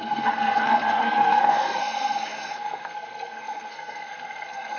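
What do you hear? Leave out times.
Ambient soundscape-style background track.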